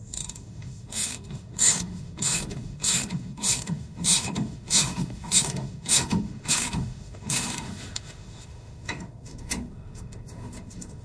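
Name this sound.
ratchet wrench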